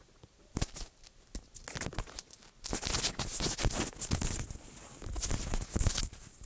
Headphone Mic noise
Noises of a headphone mic being moved around and played with. Recorded from iPhone 11.